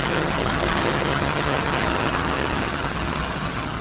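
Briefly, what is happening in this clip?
Pacific Ocean surf breaking and washing ashore, a steady rush that swells louder and eases off in slow waves.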